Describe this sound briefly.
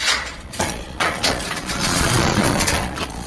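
Metal roll-up storage unit door being unlocked and raised.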